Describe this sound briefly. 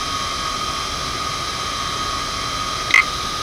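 1993 Toshiba MK2326FC 340 MB 2.5-inch IDE hard drive spinning at 4200 rpm with a steady high whine and hiss.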